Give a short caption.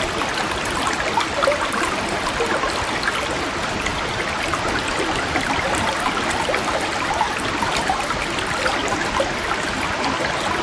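Shallow mountain stream flowing over rocks and pebbles: a steady rush of water with small splashes and trickles now and then.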